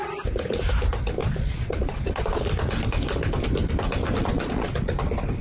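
Typing on a laptop keyboard: a quick, irregular run of quiet key clicks starting about half a second in.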